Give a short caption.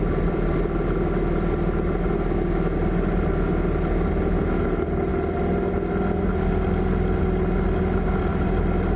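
Touring motorcycle engine running steadily at cruising speed, heard from on board the bike along with road and wind noise.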